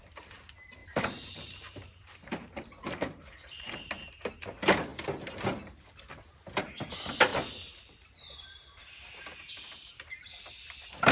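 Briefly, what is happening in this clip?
Irregular knocks, clunks and scrapes as a riding-mower battery is pushed and wrestled into a tight battery compartment under the hood.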